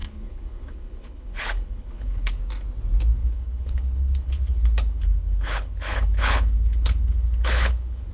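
Handling noise at a workbench: scattered light clicks and several short scrapes of small tools and parts, over a low steady hum.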